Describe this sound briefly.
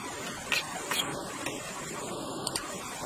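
Crisp fried dough strips clicking and rustling as they are stirred and tossed with a plastic spatula in a large steel pan, over a steady hiss.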